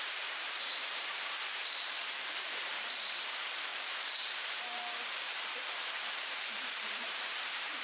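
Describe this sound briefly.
Steady rush of falling water, an even hiss that does not change.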